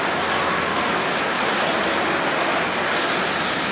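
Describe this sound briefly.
Steady loud rushing noise from a live-steam model railway running track.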